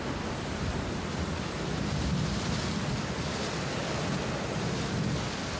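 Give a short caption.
Steady rain falling, with several low rolls of thunder rumbling through it.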